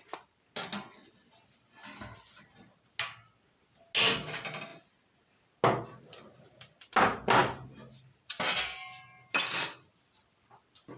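Thin sheet metal being handled and cut with tin snips on a tabletop: a series of sharp metallic clicks and clanks, the loudest about four seconds in and again near the end.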